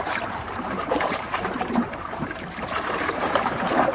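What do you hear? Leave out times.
Sea waves washing against rocks.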